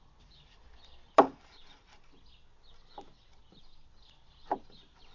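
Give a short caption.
Freshly sawn pine boards being laid onto a stacked lumber pile: a handful of separate wooden knocks and clacks as board strikes board.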